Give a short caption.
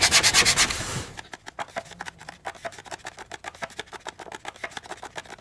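A knife blade scraping excess half-cured polyester body filler off a car fender in quick, regular strokes. The filler is at the rubbery stage where it can be trimmed.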